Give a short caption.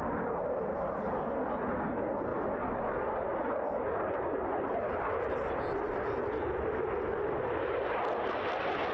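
Belgian Air Force F-16 Fighting Falcon's single F100 jet engine running loud and steady in display flight.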